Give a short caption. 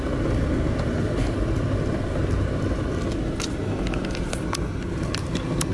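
A car driving, heard from inside its cabin: a steady low engine and road hum with a few light clicks and rattles.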